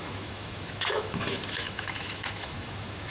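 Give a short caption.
A small slip of paper being folded and creased by hand.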